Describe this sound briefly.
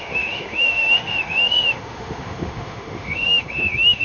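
A songbird singing.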